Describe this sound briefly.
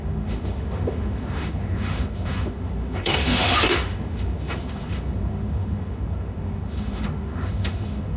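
Sheet of copy paper and a cotton T-shirt being handled on a table: faint rustles and taps.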